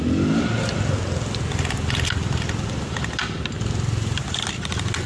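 Neo-Tec 2500 top-handle chainsaw being pull-started without starting: a short rope pull near the start, then a few sharp clicks as the saw is handled, the loudest about three and a half seconds in. No engine runs.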